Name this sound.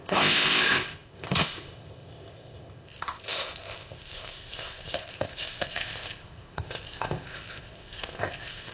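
food processor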